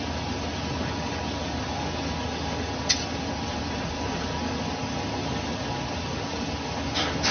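Steady machine hum in a lathe workshop, with one sharp click about three seconds in and a few more clicks near the end.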